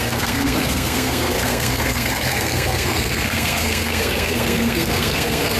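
Decorative water feature trickling steadily, with faint voices in the background.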